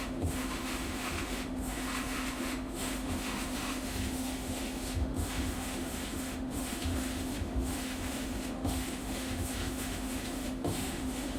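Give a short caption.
Flour for mochi being mixed by hand in a stainless steel bowl.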